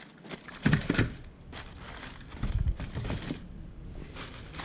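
Cardboard boxes and packaged engine parts being handled: irregular rustling, scraping and knocks, loudest about a second in and again near three seconds.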